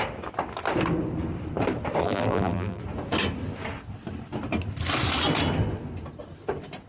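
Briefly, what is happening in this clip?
Scrap being shifted by hand in a steel dumpster: metal studs, wood and debris clatter.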